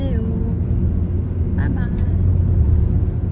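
Steady low road and engine rumble inside the cabin of a moving car, with a few words of a woman's voice over it.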